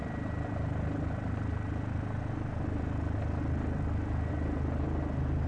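Police helicopter rotor and engine running steadily, heard aboard the aircraft, with a thin high whine that stops about two-thirds of the way through.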